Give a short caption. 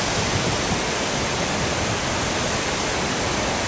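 Ocean surf breaking on a sandy beach.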